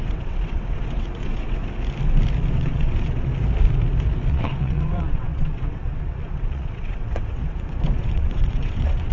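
Dashcam audio from inside a moving car: a steady low rumble of engine and road noise, with a few faint knocks.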